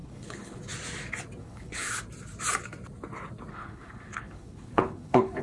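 Close handling sounds: soft rubbing and rustling, then several sharp clicks in quick succession near the end.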